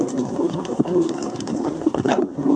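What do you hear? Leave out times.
Underwater ambience picked up by a camera in its waterproof housing: a steady low churning of water, with many faint scattered clicks and crackles.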